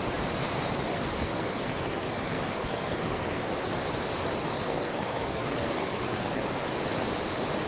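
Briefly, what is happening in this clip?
Steady rush of a fast mountain river, unbroken throughout, with a constant high-pitched hiss sitting over it.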